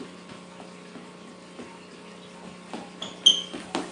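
A faint steady hum with light scattered clicks, then, from about three seconds in, a few sharp clinks of small hard objects, each ringing briefly.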